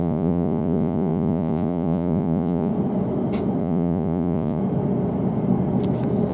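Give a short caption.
Steady low hum and hiss with a few faint clicks: the air-conditioning and machinery drone inside a parked Airbus A350-900 airliner cabin at the gate.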